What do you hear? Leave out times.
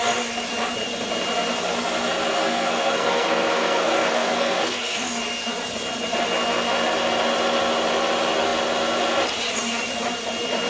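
Gyroscopic inertial thruster running: a steady mechanical whir with fixed tones.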